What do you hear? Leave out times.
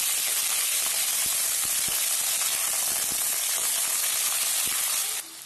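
Raw chicken pieces hitting hot oil in a non-stick wok and sizzling loudly and steadily.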